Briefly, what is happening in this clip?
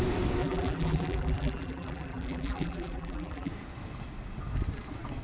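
Orange JR 103 series electric commuter train running along the track, its wheel and motor rumble fading steadily as it pulls away.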